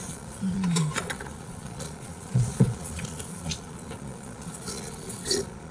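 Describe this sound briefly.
Soft eating sounds: scattered small clicks and wet smacks of someone chewing.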